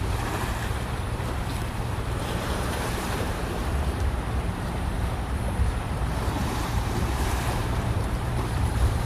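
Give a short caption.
Heavy wind noise buffeting an unshielded camera microphone, gusting in and out, over a steady low hum that grows slightly louder.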